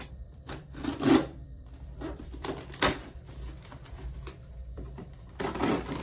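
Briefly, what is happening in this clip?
A cardboard shipping box being handled and opened.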